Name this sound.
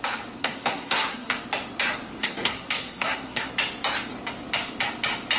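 fork and pan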